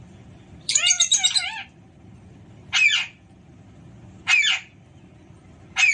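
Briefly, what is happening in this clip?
Alexandrine parakeet calling.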